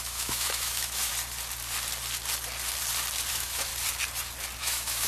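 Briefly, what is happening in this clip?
Pink tissue paper and a lace ribbon rustling and crinkling as hands untie a wrapped gift, with many small crackles throughout. A steady low electrical hum runs beneath.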